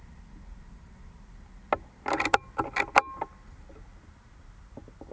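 A quick run of sharp mechanical clicks and clacks, about a second and a half long, from the air rifle being handled between shots. A steady low rumble runs underneath.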